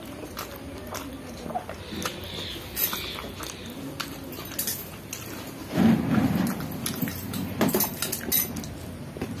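Close-up chewing and wet mouth clicks of a person eating rice and vegetable curry by hand, with fingers squishing and mixing rice on a metal plate. There is a louder stretch of this about five and a half seconds in.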